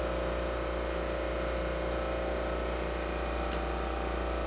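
Steady low hum of running machinery, with several steady tones over a deep drone, and a couple of faint clicks.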